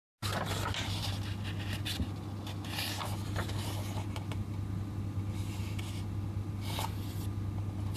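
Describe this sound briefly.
Paper pages of a Dover paperback book being turned by hand.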